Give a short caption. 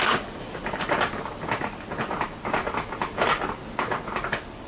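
Rustling and crinkling of a plastic sachet being handled, with small crackles and clicks.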